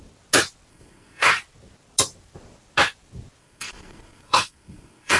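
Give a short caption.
Hands patting the knees, alternating left and right, in a slow steady rhythm.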